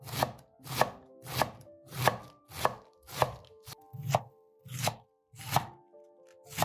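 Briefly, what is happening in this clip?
Large kitchen knife finely shredding a head of cabbage on a wooden cutting board.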